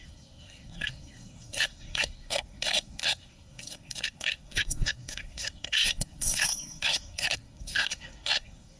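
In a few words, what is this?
kitchen utensil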